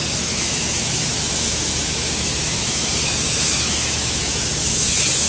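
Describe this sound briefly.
Gravity-feed paint spray gun hissing steadily as it sprays clear coat onto a car bumper.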